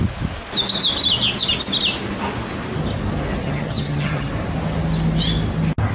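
A brief low rush of a small wave on a pebble beach at the very start, then a cactus wren calling: a quick run of chattering notes lasting over a second, starting about a second in, followed by a couple of single notes.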